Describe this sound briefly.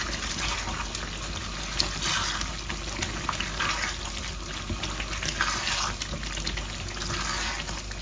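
Chicken biryani gravy sizzling steadily in a pan on the stove.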